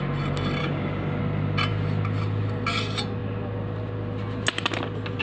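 Stick-welding electrode rod clinking and tapping against steel plate: a string of short, light metallic taps, with a brief scraping burst about halfway through, over a steady low hum.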